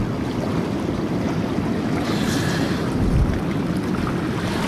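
Wind buffeting the microphone over rippling open water, a steady low rumble with a few thumps. A brief hiss about two and a half seconds in.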